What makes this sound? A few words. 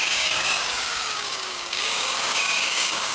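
angle grinder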